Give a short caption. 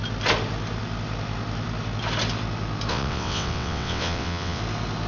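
Diesel farm tractor engine running steadily at low revs as it tows a trailer.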